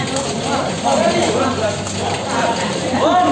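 Several people's voices talking and calling out, with a loud call near the end.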